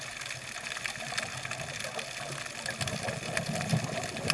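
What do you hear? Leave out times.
Underwater ambient noise heard through a camera's waterproof housing: a steady muffled water rush with crackling.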